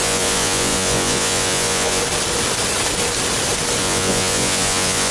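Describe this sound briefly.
Beef slices and garlic sizzling steadily in a hot oiled grill pan, with a faint steady tone underneath.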